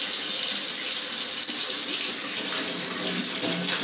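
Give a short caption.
Tap water running steadily into a sink as oil-paint brushes are rinsed under it.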